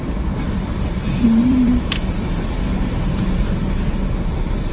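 Steady low rumble of a car's engine and tyres heard from inside the cabin while driving. A brief low hum comes about one and a half seconds in, and a single sharp click follows just after.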